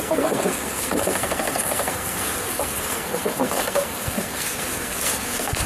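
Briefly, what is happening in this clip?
Chickens clucking softly.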